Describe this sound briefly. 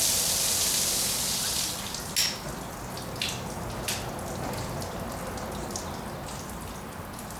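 Water hissing and splashing during a hand car wash.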